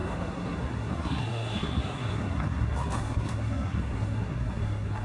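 Steady rumble of wind on the microphone and highway traffic while riding an e-bike across grass, with a brief high tone a little over a second in.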